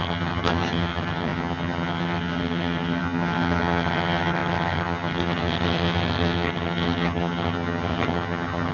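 Pot of pork sinigang boiling hard on the stove, giving a steady bubbling rush. A metal ladle clicks against the pot a few times, about half a second in, midway and near the end.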